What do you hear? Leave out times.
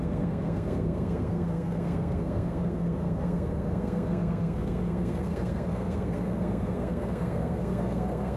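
Inside a Czech Railways class 814.2 RegioNova two-car diesel railcar under way: the steady drone of the diesel engine and running gear.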